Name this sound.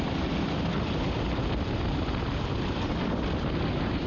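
go-kart engine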